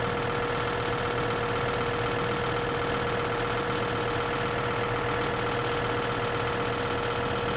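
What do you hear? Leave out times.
Tractor engine running steadily.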